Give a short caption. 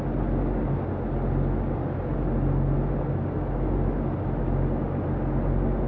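Motor yacht's engines running steadily at low speed, a deep even drone.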